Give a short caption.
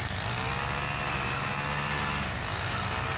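An engine running at low speed under a steady low hum, its pitch rising and settling again several times, as with light revving.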